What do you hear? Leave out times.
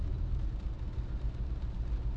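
Steady low rumble of a car's engine and road noise, heard from inside the cabin in slow traffic.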